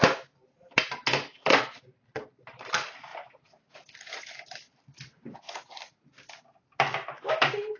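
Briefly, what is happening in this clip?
Hockey trading card boxes and foil packs being handled and opened by hand: an irregular run of clicks, taps and crinkling wrapper noise.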